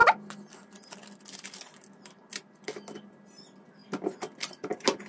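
Aluminium foil tape being peeled and pressed down by hand: scattered crinkles and small taps, with a cluster of louder ones about four to five seconds in, over a faint steady hum.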